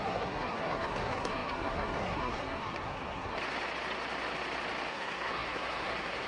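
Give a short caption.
Truck engines idling steadily, with indistinct voices.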